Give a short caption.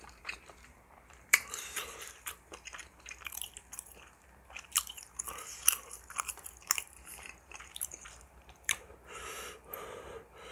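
Close-miked eating sounds of a person chewing spicy tteokbokki and crispy fried chicken: steady wet chewing with crunches and smacks.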